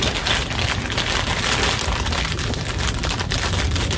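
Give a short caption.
Small clear plastic parts bag crinkling and rustling as it is opened and handled, with a patter of small clicks.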